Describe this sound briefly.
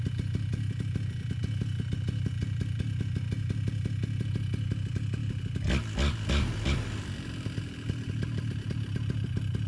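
Paramotor engine idling steadily.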